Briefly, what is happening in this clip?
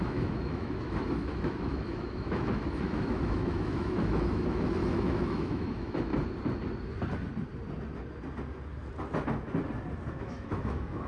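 Tokyu new 5000 series electric train with a Hitachi IGBT-VVVF inverter running at speed, heard from inside the passenger car.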